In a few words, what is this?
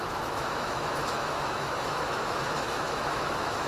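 rain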